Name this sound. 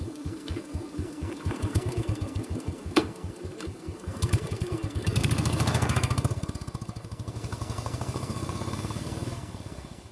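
motorcycle engine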